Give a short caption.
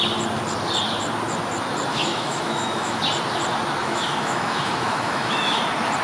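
Summer woodland ambience: insects buzzing steadily.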